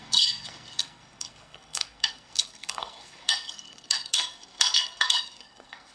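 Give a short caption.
Metal spoons clicking and scraping against plates in quick, irregular strokes as two people eat fast.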